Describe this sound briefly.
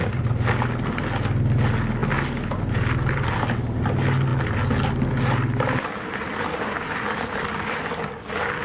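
Small green limes rubbed and rolled by hand with coarse salt in a bowl: a continuous gritty scraping and rustling of fruit and salt grains against the bowl, made of many quick strokes.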